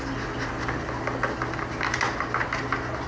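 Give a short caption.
Paper flour bag crinkling and tapping as flour is shaken out of it into a glass measuring cup: a run of small, irregular clicks and rustles.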